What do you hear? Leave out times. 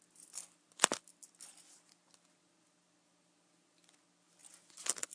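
Scattered knocks and sharp clicks of handling noise.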